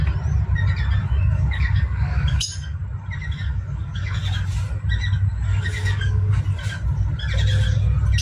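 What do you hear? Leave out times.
Cockatiels squawking and chirping in a rapid series of short calls from a mating pair, over a steady low rumble.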